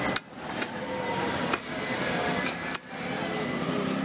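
Butcher's knife chopping goat meat on a wooden log block: three sharp strikes about a second and a half apart, with fainter taps between. Steady street noise runs underneath.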